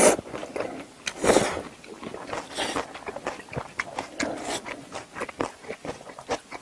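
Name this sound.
eating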